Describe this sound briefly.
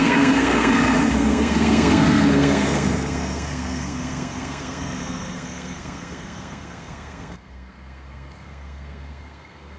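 Two coupled class 641 diesel railcars approach, pass close by at speed and draw away.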